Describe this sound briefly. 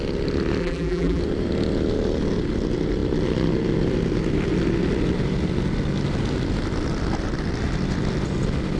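Engines of many motorcycles in a large group ride running together at speed: a loud, steady drone of overlapping engine notes that shift slowly in pitch.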